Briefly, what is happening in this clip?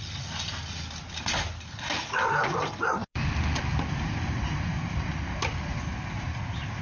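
BMX bike knocking against a concrete ledge and steps as the rider hops and lands.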